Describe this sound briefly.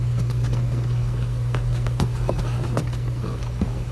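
Hands handling and turning a cardboard toy box: faint scattered taps and rubs of fingers on the cardboard.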